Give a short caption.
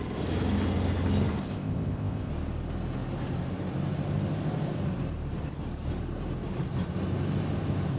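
Wright StreetLite bus heard from inside while under way: the diesel engine runs steadily, with rattling from the body and fittings over the road noise.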